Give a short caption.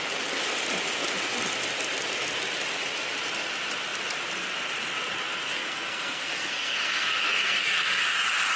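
HO-scale model trains running on the layout's track, a steady rolling and mechanical noise from wheels and motors.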